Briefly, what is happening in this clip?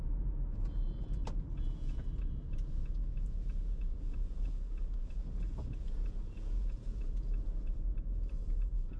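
A car driving steadily: a continuous low rumble of road and engine noise, with a few faint clicks.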